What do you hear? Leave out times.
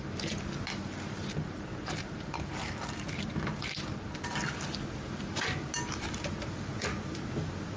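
Clear slime loaded with crushed eyeshadow powder being folded, pressed and stretched by hand: irregular sticky clicks and small pops.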